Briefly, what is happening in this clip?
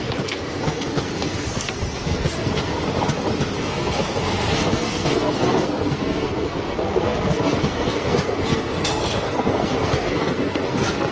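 ICF passenger coaches of an express train rolling past on a sharp curve: a steady rumble with the clickety-clack of wheels over rail joints.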